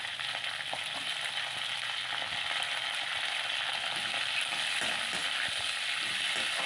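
Sliced onions frying in hot oil in a stainless steel kadai over a high flame: a steady sizzle, with scattered clicks and scrapes of a metal ladle stirring them.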